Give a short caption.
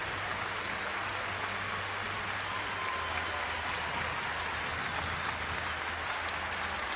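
Arena crowd applauding steadily, a dense even patter of many hands clapping in support of an injured player being taken off the court on a stretcher.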